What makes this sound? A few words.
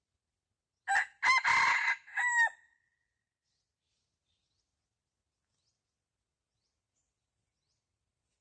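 rooster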